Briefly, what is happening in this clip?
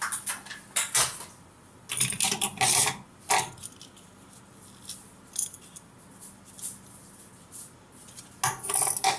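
Clear plastic blister packaging crinkling and crackling as small toy fighter jets are pulled out of it, with light clicks and clinks as the toys are set down on a hard tabletop. The sounds come in irregular bursts with short pauses between them.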